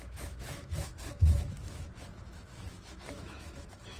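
A cloth rag rubbing quickly back and forth over a steel LS1 crankshaft journal, wiping away the wet-and-dry sanding residue and WD-40. There is a single low thump about one and a half seconds in.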